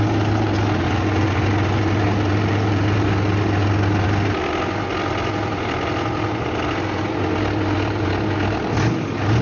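Tractor engine running, heard from the driver's seat. A strong steady hum gives way to a rougher, less even running about four seconds in, with two brief louder bumps near the end.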